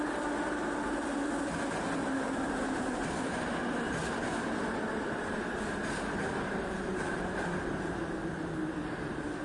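A metro train pulls into an underground station and slows, its running whine slowly falling in pitch over a steady rumble. A run of wheel clacks comes in the middle.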